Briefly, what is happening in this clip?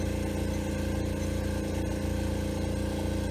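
Predator 3200-watt portable generator's engine running steadily under a load of electric space heaters. Its pitch shifts a few times as the load changes.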